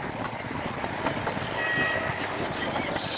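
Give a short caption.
A passenger train coach running, heard from its open doorway: a steady rumble and rattle with wheels clicking over rail joints and points, and wind noise.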